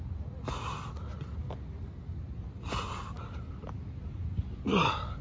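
A man's heavy breathing during burpees: two sharp gasping breaths about two seconds apart, then a voiced grunt that falls in pitch near the end, over a steady low rumble.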